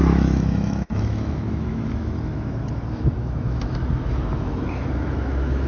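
A motor vehicle's engine runs steadily as it drives along a road, a low hum with wind and road noise over it. The sound cuts out for a moment about half a second in.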